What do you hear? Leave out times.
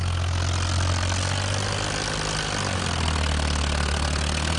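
Farmtrac 60 T20 tractor's diesel engine running steadily under load as it pulls a soil scraper through loose earth.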